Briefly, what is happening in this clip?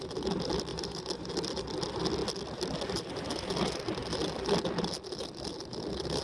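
Road bicycle being pedalled uphill at a steady cadence: an even mechanical whir from the chain and drivetrain over a low rumble of tyres on asphalt.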